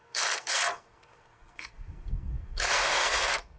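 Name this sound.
power drill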